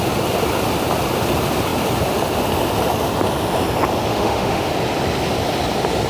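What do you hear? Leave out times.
River rapids.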